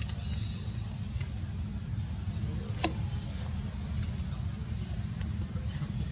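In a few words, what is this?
insects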